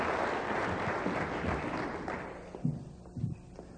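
Audience applause, fading out over the first two to three seconds.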